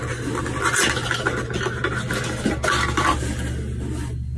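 Light handling noise of a small cardboard cosmetics box being turned over in the hands: soft scratching, with two brief taps about a second and a half and two and a half seconds in, over a low steady hum.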